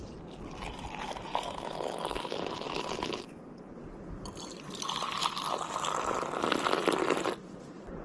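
Liquid poured from a camping kettle for coffee, in two pours of about three seconds each with a short pause between; the second pour is louder.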